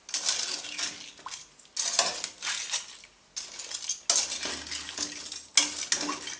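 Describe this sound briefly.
Metal kitchen tongs clinking and scraping against a stainless steel stockpot and bowl.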